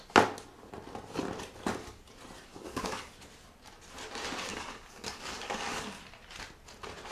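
Small cardboard gift box and its paper packing being handled and opened: paper rustling and crinkling, with a sharp knock a little under half a second in.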